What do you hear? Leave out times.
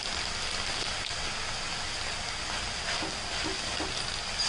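Sheep blood fry sizzling steadily in an iron kadai while a steel spatula stirs and scrapes it, with scattered clicks of the spatula against the pan.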